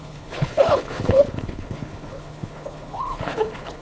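Six-week-old Brittany puppies giving a few short, high whines while they play, about a second in and again past three seconds, with light rustling on the grass.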